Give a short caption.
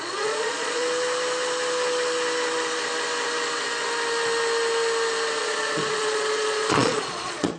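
Black & Decker cordless drill with a pilot bit drilling pilot holes into a plastic rifle stock.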